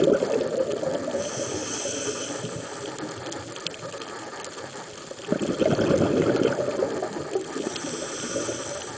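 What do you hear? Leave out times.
Scuba diver breathing through a regulator underwater.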